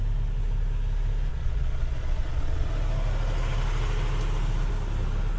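Heavy rotator tow truck's diesel engine running steadily, a low even drone heard from inside the cab.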